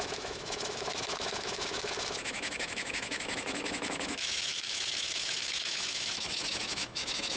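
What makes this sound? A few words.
angle grinder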